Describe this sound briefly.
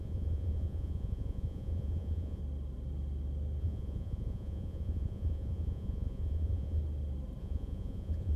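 Car engine idling with a steady low rumble, and a thin steady high whine above it.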